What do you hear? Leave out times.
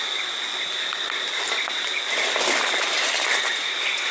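Steady, high-pitched chorus of forest insects.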